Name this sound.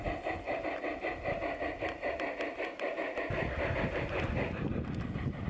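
model locomotive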